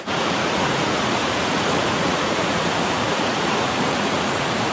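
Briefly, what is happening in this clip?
Fast mountain river rushing over boulders in whitewater rapids: a steady, dense rush of water.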